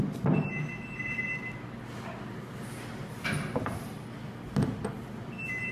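Steel plunger and barrel of a diesel injection pump element being handled: a few sharp metal clicks and knocks, the loudest about half a second in, more around four and five seconds in.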